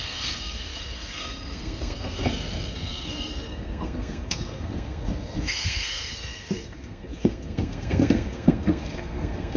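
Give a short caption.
A train passing.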